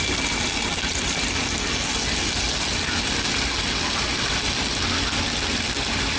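Chopped onion frying in olive oil in a skillet: a steady sizzle full of fine crackles.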